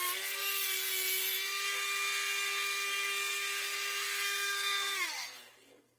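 Handheld rotary tool with a cut-off disc whining at high speed while cutting a thin metal pin. Its pitch dips briefly as the disc bites, then holds steady. About five seconds in it is switched off and the whine falls away as the motor spins down.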